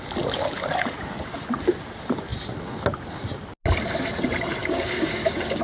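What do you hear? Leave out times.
Water lapping against a small fishing boat's hull, with wind and a few light knocks.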